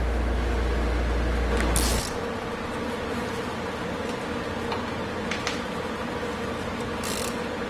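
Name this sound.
ratchet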